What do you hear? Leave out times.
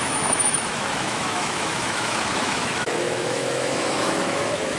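Road traffic of heavy trucks and motorcycles crossing a railway level crossing: a steady mix of engine and road noise.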